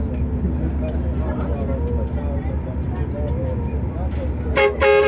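A vehicle horn sounds about four and a half seconds in, a short toot followed by a longer blast of about half a second, over the steady low rumble of a Yutong coach heard from inside its cabin.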